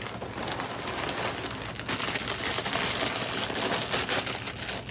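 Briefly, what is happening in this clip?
A cardboard cereal box being opened.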